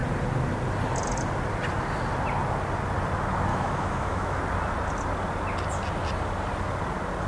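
Open-air countryside ambience: a steady rushing background with a few faint, brief high bird chirps. Just before the end a low, steady engine hum comes in.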